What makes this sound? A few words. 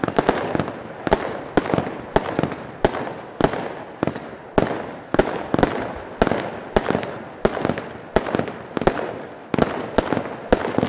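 firework cake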